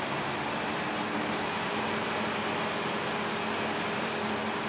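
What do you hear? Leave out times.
Scania K230UB double-decker bus's diesel engine and drivetrain running while the bus drives, heard from inside the lower deck as a steady low drone whose pitch shifts with the engine speed.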